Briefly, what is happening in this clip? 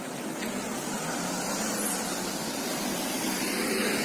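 Motor vehicle running: a steady low engine hum that shifts gently up and down in pitch, over road noise.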